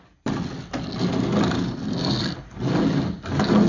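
Homemade plywood caster wheels on bearings rolling back and forth across a wooden workbench top under a plywood board, a rumble that starts about half a second in and swells and fades with each push and pull.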